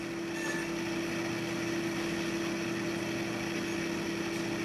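A steady low mechanical hum with one clear, unchanging tone, and a short thump just before the end.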